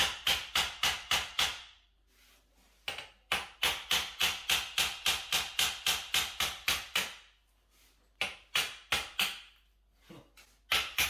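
Claw hammer striking a screw head in quick runs of about four blows a second, with short pauses between runs, driving the screw and its brown plastic wall plug through a pre-drilled timber batten into the wall.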